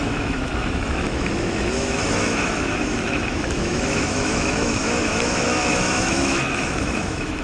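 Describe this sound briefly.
Dirt Super Late Model race car's V8 engine running hard at racing speed, heard from inside the cockpit, its revs climbing and dropping again in repeated waves, lap after lap.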